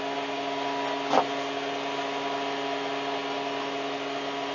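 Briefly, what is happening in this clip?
Low, steady electrical hum with several fixed whining tones from the powered-on FlashForge Creator 3D printer.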